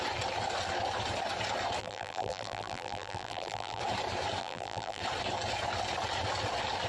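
Fishing boat's engine running steadily, a constant unbroken drone.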